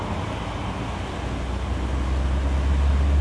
Saint-Avre, trains.
Saint-Avre, trains and cars in the background. Recorded on minidisc in 1999.